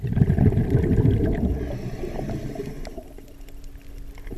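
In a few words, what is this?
scuba bubbles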